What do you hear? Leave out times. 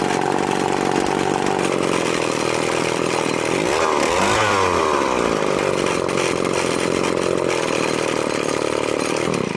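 Old Mastercraft two-stroke chainsaw, just started, running loud.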